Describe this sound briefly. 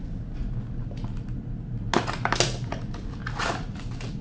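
Hand-opening a sealed box of hockey cards: the plastic wrapping and card packaging crinkle and tear in irregular crackling bursts, with a few louder rips among them.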